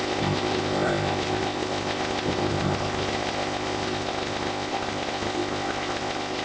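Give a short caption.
Ford Fiesta Zetec S engine idling steadily, heard at the open engine bay, on a newly fitted gearbox-end engine mount that the owner finds is working.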